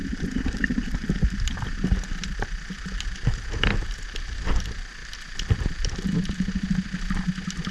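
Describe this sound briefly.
Underwater sound picked up by a camera in its housing while freediving along a coral reef wall. A low rumble of moving water runs under scattered sharp clicks and crackles, with a faint low hum that comes and goes a few times.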